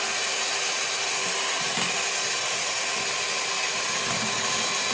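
Electric hand mixer running steadily at an even speed, its twin beaters whisking eggs into a thick white foam. There is a constant motor whine with steady tones.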